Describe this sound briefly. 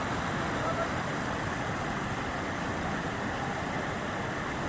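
Fast, churning floodwater rushing down a street: a steady rush of water.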